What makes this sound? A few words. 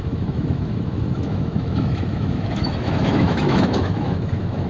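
motorcycle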